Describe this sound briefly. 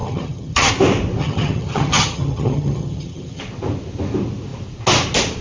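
Knocks and rattles from a corrugated sheet roof being worked on.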